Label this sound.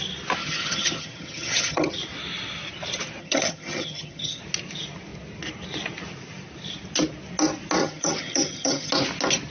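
hammer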